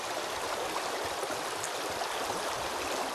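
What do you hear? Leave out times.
River water rushing over a shallow, rippling riffle: a steady, even hiss of flowing water.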